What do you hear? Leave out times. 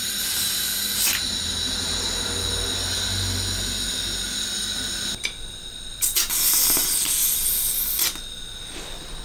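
Airsoft gas blowback magazine being charged from a gas can: a steady hiss with high whistling tones as gas flows in through the valve.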